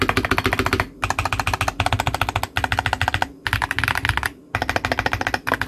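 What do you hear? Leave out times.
Typing on an Ikki68 Aurora mechanical keyboard with Coffee Chip Ice Cream switches.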